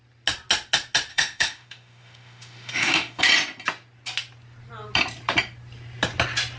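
Wire potato masher knocking against a stainless steel saucepan as boiled potatoes are mashed: a quick run of metal clinks, about four a second, then scraping and a few scattered metal knocks on the pot.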